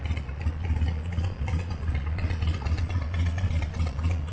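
Motorcycle engine idling: a steady low, pulsing rumble.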